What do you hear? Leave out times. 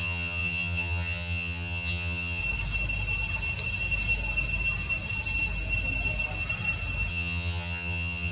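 Steady, high-pitched insect trill from the forest, unbroken throughout.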